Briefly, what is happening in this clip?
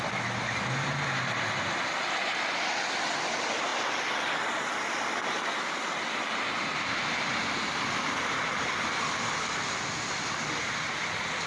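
Steady outdoor road-traffic noise, an even rushing hiss of distant vehicles.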